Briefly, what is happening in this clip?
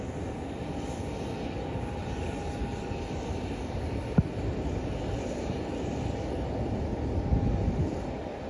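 A steady low rumble of airport ramp noise with a faint steady whine, punctured by a few sharp bangs of distant fireworks.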